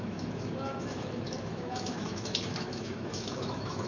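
Tap water running steadily into a ceramic washbasin and splashing as a forearm is rinsed and rubbed under the stream, with a few sharper splashes midway.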